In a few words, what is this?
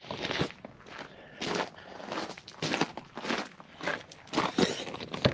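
footsteps, garage door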